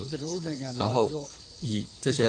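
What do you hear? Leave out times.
A man speaking, with a steady chirring of insects, crickets by the sound tag, in the background.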